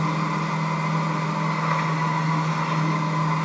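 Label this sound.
hand mixer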